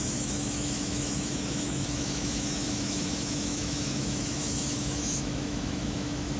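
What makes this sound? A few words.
spray gun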